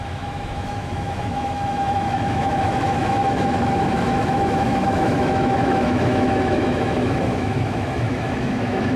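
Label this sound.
train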